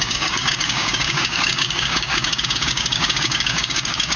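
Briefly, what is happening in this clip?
North American SNJ-5's Pratt & Whitney R-1340 nine-cylinder radial engine running steadily on the ground during its warm-up, propeller turning.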